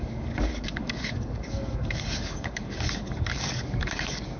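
Scattered light clicks and scraping of a castle-nut wrench turning the forend castle nut off the threaded magazine tube of a Remington 870 shotgun, metal and polymer parts shifting in the hand.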